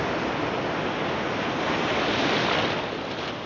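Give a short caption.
Ocean surf breaking and washing over the sand right at the microphone.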